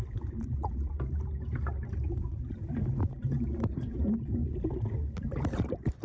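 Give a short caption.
Loud, low, muffled rumbling with scattered knocks.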